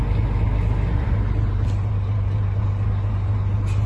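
Scania truck's diesel engine running at low revs, heard from inside the cab as a steady low rumble while the rig manoeuvres slowly. A faint short click sounds about every two seconds.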